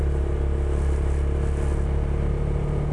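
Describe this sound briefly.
Honda PCX160 scooter's single-cylinder engine running steadily on the move.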